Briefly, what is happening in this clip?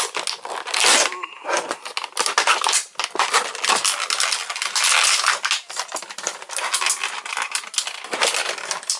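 Clear plastic toy packaging crinkling and crackling as hands handle and squeeze it.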